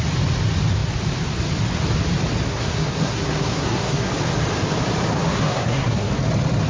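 Automatic car wash working over a car, heard from inside the cabin: a steady rush of water spray and brushes with a low rumble.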